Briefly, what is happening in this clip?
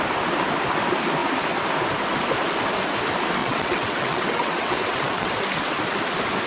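Steady rushing outdoor noise with no distinct events.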